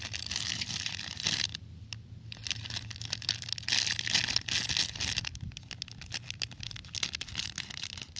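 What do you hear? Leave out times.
Clear plastic bags of toy bricks crinkling and rustling in repeated bursts as they are handled and cut open with scissors, with a few sharp clicks.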